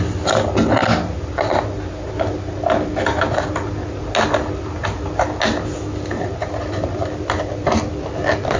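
Irregular light clicks and taps of a hand handling a plastic-cup candy dispenser close to the microphone, a dozen or so, loudest about a second in.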